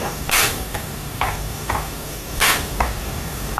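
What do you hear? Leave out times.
Scattered clicks and knocks of a small driver working the screws of a clear acrylic 3D printer frame.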